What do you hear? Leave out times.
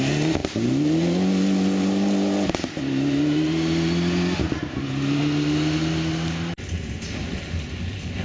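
Rally car engines accelerating hard through the gears on a gravel stage. Each engine note climbs and breaks off at every upshift, several cars passing in turn.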